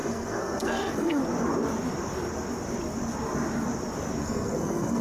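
Outdoor garden ambience: a steady, high-pitched insect drone over a low background rumble, with a short click and a brief chirp about a second in.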